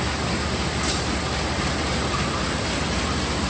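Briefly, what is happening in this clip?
KAI CC201 diesel-electric locomotive hauling a parcel train and rolling slowly into the station. It gives a steady, loud engine rumble mixed with wheel-on-rail noise, with a few faint clicks from the wheels.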